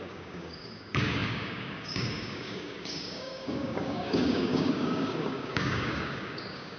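A basketball bouncing on an indoor court, about half a dozen irregular bounces, each echoing in the hall, with short high squeaks between them.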